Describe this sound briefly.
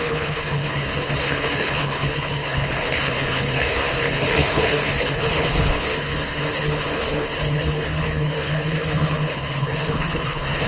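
Multirotor drone's electric motors and propellers whirring steadily, heard close from the craft's own onboard camera with a rush of air noise. The pitch shifts slightly now and then as it manoeuvres.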